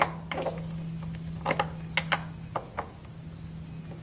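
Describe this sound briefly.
Light metal clicks and taps of a hand tool turning a bar-end screw into a motorcycle handlebar, coming irregularly, over a steady high-pitched drone and a low hum.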